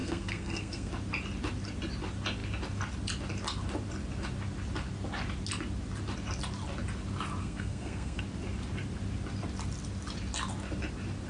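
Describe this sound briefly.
Close-miked chewing of fried rice eaten by hand.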